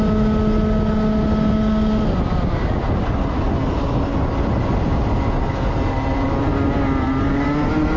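Single-speed racing kart's two-stroke engine held near 12,700 rpm on a straight, dropping off abruptly about two seconds in as the throttle is lifted for a corner, then climbing steadily in pitch from about six seconds in as it accelerates out of the turn. Steady wind rush on the onboard microphone throughout.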